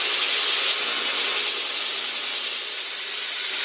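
Bench belt sander running, its abrasive belt grinding the tip of a forged steel steak hook with a steady hiss that eases slightly in the second half.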